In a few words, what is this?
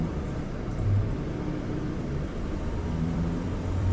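bus engine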